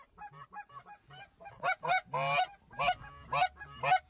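Goose honks and clucks in a quick string of short calls, weaker at first and louder from about two seconds in, then coming about twice a second.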